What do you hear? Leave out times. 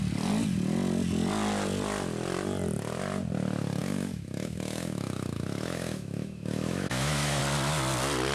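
Enduro dirt bikes revving hard on a dirt trail, engine pitch rising and falling again and again as riders accelerate and shift through the gears. Riders pass one after another, and the sound breaks off abruptly a few times between passes.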